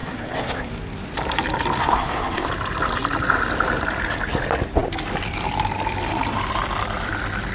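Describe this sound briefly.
Orange-flavour jelly mixture poured in a thin stream into clear plastic cups, the trickle rising in pitch as a cup fills.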